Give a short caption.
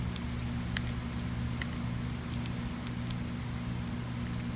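Gray squirrel chewing food at a wooden feeder box: scattered sharp clicks and crackles over a steady low hum.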